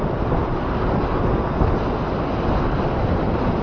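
Steady wind rush over the action camera's microphone on a motorcycle at road speed, with the bike's engine and tyre noise buried underneath.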